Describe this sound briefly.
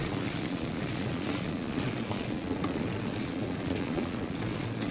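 Lamb pieces and ginger-garlic paste sizzling in hot oil in an iron wok, stirred with a metal spatula that scrapes and clicks against the pan.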